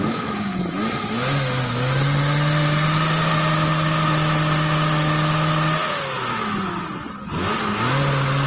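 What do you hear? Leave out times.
Small Suzuki Jimny 4x4's engine revving hard in long held pulls.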